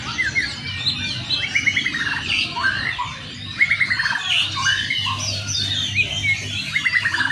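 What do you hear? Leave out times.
Several caged songbirds, white-rumped shamas among them, singing over one another: a dense, continuous mix of whistles, chirps and fast trills.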